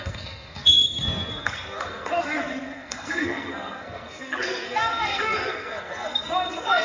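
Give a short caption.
Basketball bouncing on a hardwood gym floor during play, echoing in the gym, amid steady shouting and talk from players and spectators.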